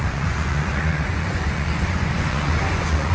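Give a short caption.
Steady low outdoor rumble with a fainter hiss above it.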